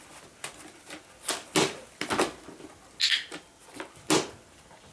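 About half a dozen sharp plastic clacks and knocks from a small pedal-operated trash can as a dog works its pedal and lid to drop something in.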